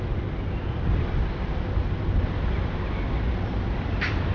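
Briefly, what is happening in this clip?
Steady road and wind noise from a camera on a car driving through city traffic.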